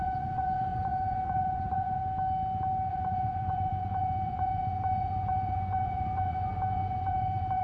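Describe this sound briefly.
Railway level-crossing warning alarm sounding one steady, unbroken high tone, warning that a train is coming, over the low rumble of motorbikes and cars idling at the closed barrier.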